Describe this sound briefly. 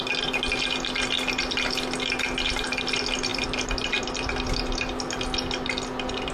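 Hot oil ladled over a sauced steamed fish, sizzling and crackling as it hits the sauce and aromatics.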